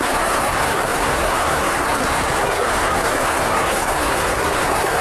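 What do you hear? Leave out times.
Steady, faint rush of flowing water, an even hiss with no rhythm or pitch.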